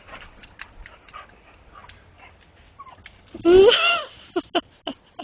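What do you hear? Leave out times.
A dog making small whining squeaks.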